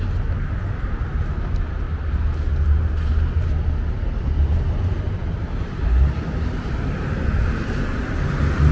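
Wet downtown street ambience: rain and the hiss of traffic on wet pavement, with an uneven low rumble of wind buffeting the microphone. The hiss grows a little louder near the end.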